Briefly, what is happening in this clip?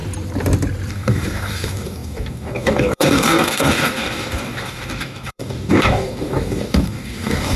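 Wire crab trap being hauled aboard by its rope: water splashing and dripping off the mesh, and the wire cage knocking and clattering against a galvanized washtub as blue crabs are shaken into it, with scattered sharp knocks throughout.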